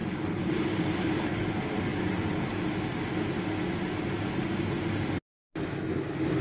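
Steady mechanical hum with an even hiss, like a running kitchen fan, cutting out completely twice for a fraction of a second.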